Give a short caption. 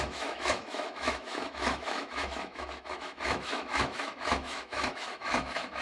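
Hand woodworking with no power tools.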